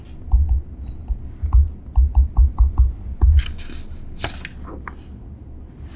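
Pen-stylus tapping and scratching on a tablet screen during handwriting: a quick run of light taps with dull knocks, then a few short scratchy strokes.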